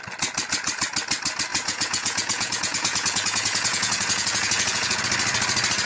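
Old diesel engine of a tube-well pump set running with a regular firing beat. About half a second in, the beat quickens and grows louder as the engine picks up speed, then holds steady.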